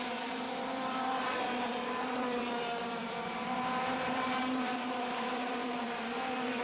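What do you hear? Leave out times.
Several Junior TKM racing karts' 100cc two-stroke engines running together at race speed, a high, buzzing drone whose pitch keeps rising and falling as the karts lap the circuit.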